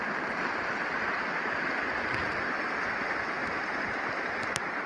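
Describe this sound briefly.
Shallow creek water rushing and babbling over a rocky riffle, a steady even rush.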